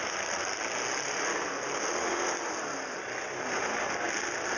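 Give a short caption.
Demolition-derby truck engine idling, heard from inside the cab.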